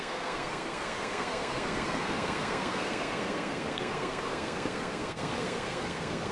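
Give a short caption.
Sea waves washing steadily in a continuous wash of surf.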